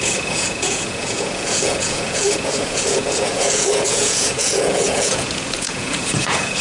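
Felt-tip pen writing on paper: a run of soft, quick scratchy strokes, faint, followed by a single sharp click about six and a half seconds in.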